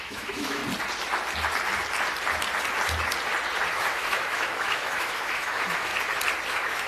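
An audience applauding, many people clapping at once in a steady, even wash of claps that starts suddenly and holds through.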